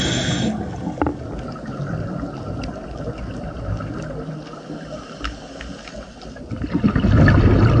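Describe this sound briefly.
Scuba diver's exhaled breath bubbling out of a regulator underwater.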